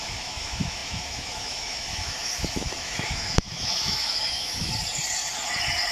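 Distant steam locomotive, the Bulleid Battle of Britain class Pacific 34081, hissing steadily with a few low thuds, getting a little louder near the end. A single sharp click sounds about three and a half seconds in.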